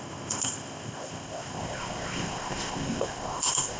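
Computer mouse clicking: a quick pair of clicks about half a second in, a faint tick a little after three seconds, and another quick pair near the end.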